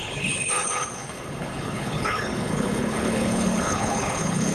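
Busy city street traffic, engines and tyres running steadily, with a couple of short horn toots in the first half.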